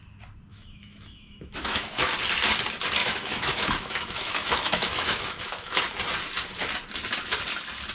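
Plastic shotgun shells being handled and set into a plastic shell container: a dense crackle of clicks, rubbing and rattling that starts about one and a half seconds in after a quiet start.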